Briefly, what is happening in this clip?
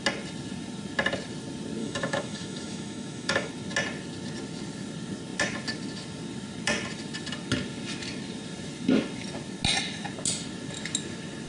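Irregular light clicks and taps of a soldering iron and copper desoldering braid working against the bare solder pads of a computer motherboard.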